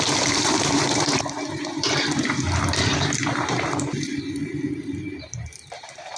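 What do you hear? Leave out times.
Breadcrumb-coated bread ball sizzling as it goes into hot ghee and deep-frying in the pan.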